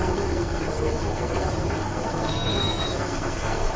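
Low, steady bubbling and hiss of mutton cooking down in oil in a pot on the stove, with a brief thin high tone a little past halfway.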